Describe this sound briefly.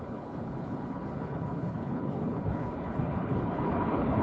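Twin-engine Boeing 787-9 Dreamliner climbing out after takeoff, its jet engines a steady rumbling roar that grows louder as it approaches overhead.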